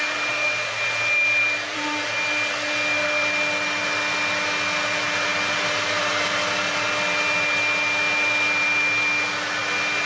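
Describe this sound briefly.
Busellato Supereasy CNC router running.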